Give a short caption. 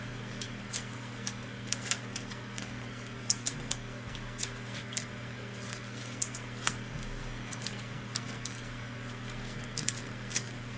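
Trading cards and pack wrappers being handled, making scattered light clicks and ticks over a steady low hum.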